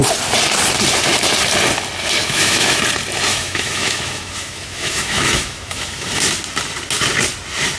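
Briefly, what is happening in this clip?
Footsteps rustling through ferns and dry leaves on a forest path.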